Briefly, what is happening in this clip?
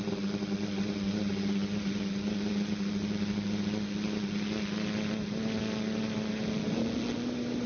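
Homemade R/C tricopter's electric motors and propellers running close to the onboard camera, giving a steady pitched hum.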